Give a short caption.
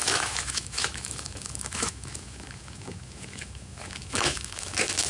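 Glossy slime being squeezed, stretched and kneaded by hand, giving irregular sharp pops and crackles.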